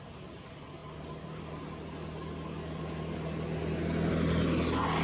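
A passing engine: a steady low hum that grows louder, peaks about four and a half seconds in and starts to fade.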